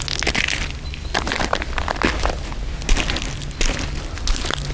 quarry, Marušići, Croatia - void voices - stony chambers of exploitation - walking
Koper, Slovenia, 22 July 2015